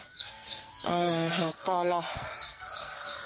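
Chickens calling: a few drawn-out calls, the first falling off just after the start, over a steady run of short, high, falling peeps about three a second.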